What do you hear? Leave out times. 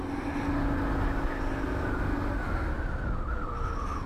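BMW GS motorcycle engine pulling steadily in first gear up a tight mountain hairpin, with wind rumble on the microphone.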